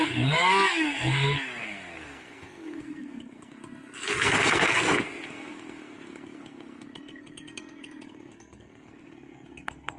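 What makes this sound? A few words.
chainsaw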